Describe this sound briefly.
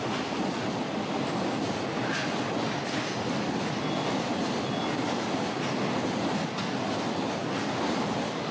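Container freight train running through the station at speed.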